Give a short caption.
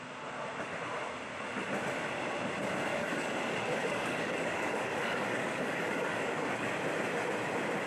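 KRL Commuter Line electric multiple-unit train running past close by on the rails.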